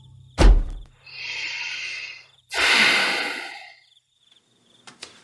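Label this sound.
door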